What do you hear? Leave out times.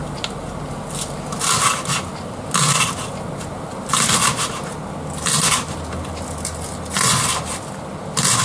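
Kitchen knife slicing a Japanese green onion (negi) into rounds on a cutting board, each cut a short crisp crunch through the stalk ending on the board.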